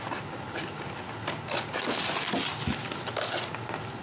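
Sheets of printed cardstock rustling and sliding against each other as they are handled, with a cluster of soft brushes and taps in the middle.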